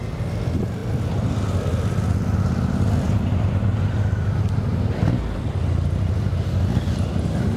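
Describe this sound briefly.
Alenia C-27J Spartan's twin turboprop engines and propellers running at display power as it flies a steep banked pass.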